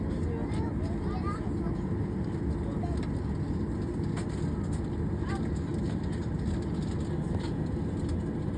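Steady low rumble inside the cabin of a Boeing 737 jet airliner taxiing after landing, with faint passenger voices underneath.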